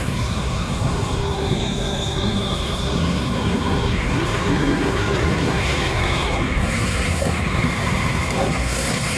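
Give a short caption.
Electric motors of a Huina RC excavator whining as the boom, arm, bucket and turntable are driven in turn, the pitch stepping and briefly rising and falling each time a motor starts or stops.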